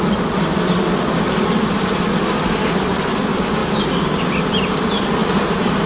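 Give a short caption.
Carpathian honeybees buzzing in a steady hum around an open hive.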